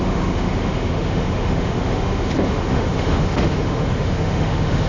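Vehicle driving slowly over a dirt track: a steady low engine and rolling rumble, with two sharp knocks about a second apart midway.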